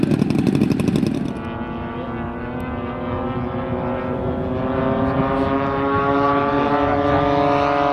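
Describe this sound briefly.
Engines of large-scale radio-controlled model warplanes.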